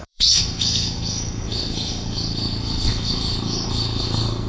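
A bird calling in a rapid string of short, high, falling notes, about three a second, the first the loudest, over the faint steady drone of a distant helicopter.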